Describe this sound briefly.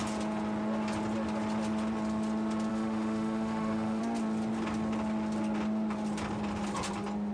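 Yugo rally car's engine heard from inside the cabin, held at steady revs with an almost unchanging pitch, along with scattered sharp clicks of gravel striking the car.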